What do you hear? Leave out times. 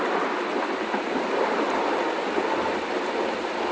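Heavy rain pouring steadily in a thunderstorm, an even hiss with no sharp thunderclap.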